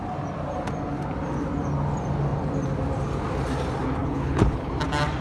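A car door latch clicks open, and a steady engine and street-traffic noise comes in as the door swings out; a single knock about four and a half seconds in, likely the door being shut.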